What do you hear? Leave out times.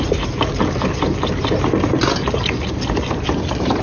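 A row of goat kids sucking milk from bottle teats: a dense, irregular patter of wet clicks and smacks from many mouths at once, over a steady low hum.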